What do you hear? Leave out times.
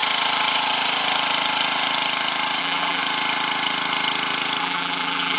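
Engine of a two-wheeled walk-behind tractor running steadily as it pulls a fan-type potato digger through the soil.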